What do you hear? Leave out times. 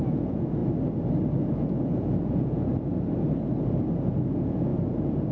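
Steady cabin noise of a Boeing 737-300 in flight, heard from a seat over the wing: its CFM56-3 turbofan engines and the rush of air past the fuselage make a deep, even roar.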